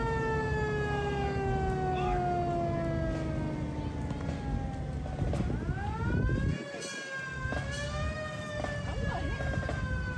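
Fire truck siren wailing: it winds up, falls slowly in pitch for about five seconds, then winds up again about five and a half seconds in and holds, over a steady low rumble.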